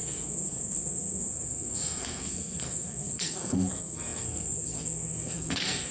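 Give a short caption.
Steady high-pitched drone of an insect chorus, with a few sharp knocks.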